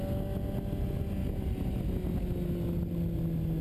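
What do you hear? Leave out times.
Suzuki GSR 750's inline-four engine under way on a winding road, its note falling and climbing again as the throttle is eased and opened through the bends, over heavy wind rush on the bike-mounted camera.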